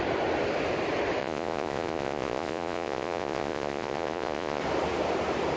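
Surf breaking and washing up a sandy beach, a steady rushing noise.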